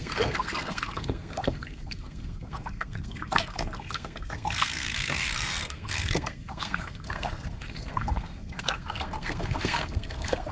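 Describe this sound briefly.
Wind on the microphone and water around a fishing kayak, a steady low rumble.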